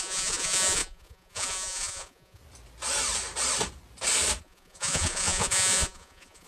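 Cordless drill running in about six short bursts as it drives screws into the corners of a 1x4 pine frame. The motor spins up and winds down between runs.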